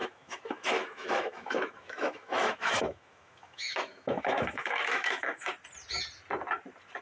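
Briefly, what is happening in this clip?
Cardboard box being opened and unpacked by hand: irregular rustling and scraping of cardboard and packaging, as an orbital sander and its parts are pulled out and set on a table.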